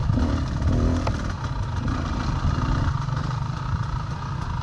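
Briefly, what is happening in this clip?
Enduro motorcycle engine running on an off-road trail ride.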